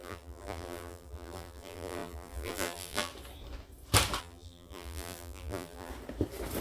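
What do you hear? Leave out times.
Rummaging through a fabric school backpack: soft rustling and small knocks as items are handled and pulled out.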